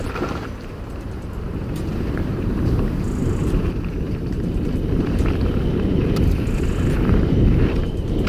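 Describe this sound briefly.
Wind buffeting a helmet-mounted GoPro's microphone and the tyres of a Radon Jab mountain bike rumbling over a dirt singletrack, with scattered knocks and rattles from the bike on the rough trail.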